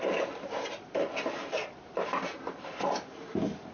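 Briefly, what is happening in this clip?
A small cardboard box holding a drinking glass being opened and handled, with a series of short knocks, scrapes and rubs as the glass is slid out of it.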